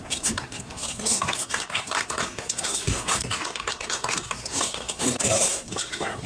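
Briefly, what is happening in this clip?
Close-up eating sounds: chewing with quick, irregular clicks and clinks of chopsticks and tableware on dishes.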